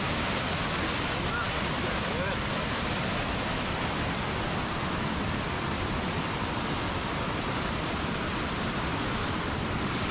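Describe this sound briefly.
Steady rush of surf breaking on the beach and rocks below, mixed with wind on the microphone.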